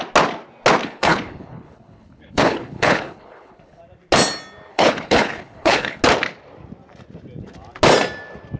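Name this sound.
pistol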